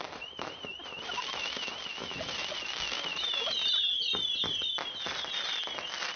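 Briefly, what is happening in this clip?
Fireworks going off overhead: a dense run of bangs and crackles.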